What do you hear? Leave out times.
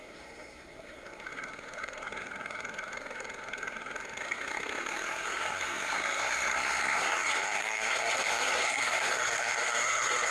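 Cordless drill boring a hole through the aluminium anti-ventilation plate of an outboard's lower unit.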